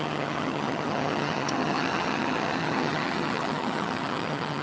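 Steady road traffic noise from a busy street.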